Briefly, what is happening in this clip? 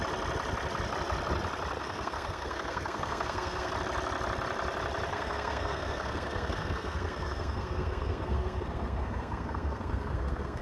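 International Harvester 86 Hydro tractor engine idling steadily.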